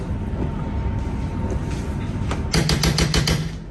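Kitchen utensils clinking on cookware: a quick run of about eight sharp clicks about three seconds in, after a couple of seconds of low kitchen background.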